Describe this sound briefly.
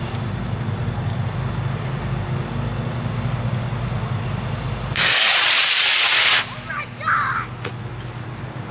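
Model rocket motor firing at liftoff.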